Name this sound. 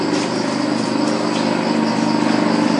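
motor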